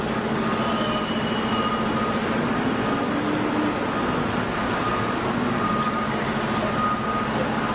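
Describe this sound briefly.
Curbtender garbage truck's diesel engine running steadily to drive the hydraulics, with a steady whine, as the raised body dumps its load. Scattered knocks and clatter come from recyclables falling out of the tipped body.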